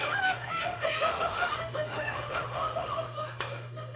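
A theatre audience laughing together, many voices at once, dying away near the end, with one sharp tap just before it fades.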